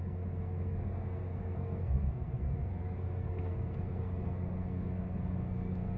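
Car engine running steadily under way, heard from inside the cabin as an even drone with road and tyre noise; the note shifts slightly about two seconds in.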